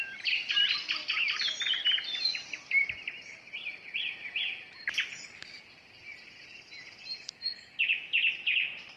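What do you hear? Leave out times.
Nightingale singing: phrases of rapid repeated notes and varied whistles, broken by short pauses, with other songbirds singing and calling around it.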